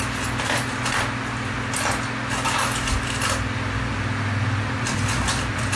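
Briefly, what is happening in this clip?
Irregular light clicks and taps, a dozen or so at uneven intervals, over a steady low hum.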